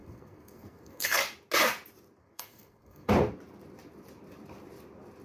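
Two brief, loud rustling scrapes about a second in, then a single dull thump about three seconds in, from a person handling things close by.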